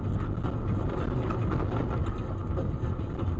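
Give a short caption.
Off-road race vehicle's engine running steadily under way, heard from inside the cab, with frequent rattles and knocks from the vehicle crossing rough desert trail.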